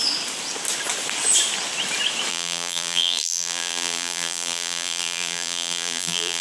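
Birds calling over a steady outdoor background hiss: scattered short chirps and whistles, the loudest about three seconds in, a quick call sweeping up high.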